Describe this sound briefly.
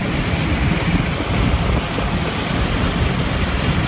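Wind-driven heavy rain beating on a car, heard from inside the cabin, with gusty wind buffeting and a low rumble underneath.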